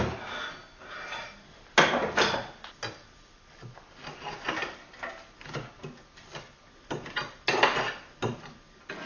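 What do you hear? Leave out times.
Wood stove being cleaned: irregular metallic clinks, knocks and scrapes of tools and stove parts.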